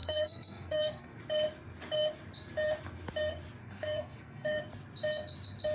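Veterinary patient monitor beeping at a steady pace, a short mid-pitched beep a little under twice a second, in time with the sedated animal's pulse. Twice, a quick run of higher chirps from a monitor sounds over it.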